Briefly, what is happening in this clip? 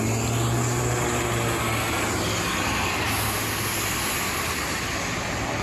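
A 2015 Nova LFS city bus pulls away from a stop.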